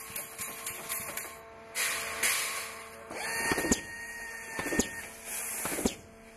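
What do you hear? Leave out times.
Industrial wire-mesh welding machine running.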